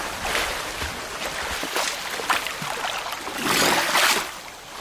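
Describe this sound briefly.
Elephants wading through a shallow waterhole, their legs and trunks churning and splashing the water.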